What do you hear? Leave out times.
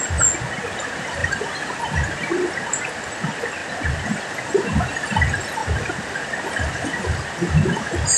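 Fast-flowing muddy river rushing past a rocky bank: a steady wash of water with irregular low rumbles through it.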